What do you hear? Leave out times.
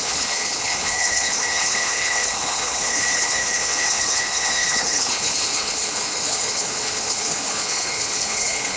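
KitchenAid stand mixer running at its top speed, 10, driving the pasta extruder attachment.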